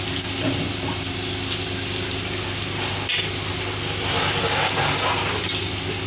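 Ginger, green chilli and whole spices sizzling in mustard oil in a steel kadhai, a steady faint frying sound, with one sharp click about halfway through and another at the end.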